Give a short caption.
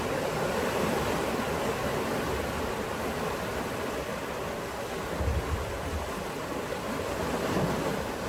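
Sea waves breaking and washing against basalt rocks.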